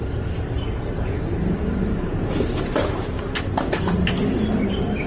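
Tennis ball struck sharply by a racket about two and a half seconds in, then fainter hits and bounces a second or so later from the far end of the court, over a steady outdoor background hum.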